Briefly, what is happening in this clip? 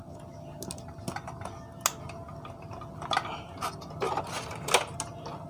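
Scattered clicks and taps from handling a CRT TV's power-supply circuit board and its parts while a replacement fuse is fitted.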